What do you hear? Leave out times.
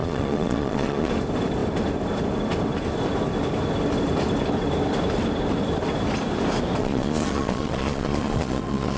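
ALCO RSD-1 diesel locomotive rolling along, heard from its cab: a steady low engine drone with the wheels clicking over the rail.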